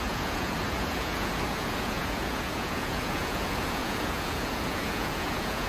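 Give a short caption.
Fast brown floodwater rushing steadily over a submerged road after heavy rain, a loud, even roar of moving water.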